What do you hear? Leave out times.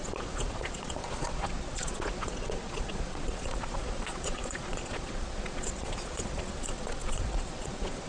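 Close-up eating sounds of boneless chicken feet in spicy broth: wet chewing and small mouth clicks.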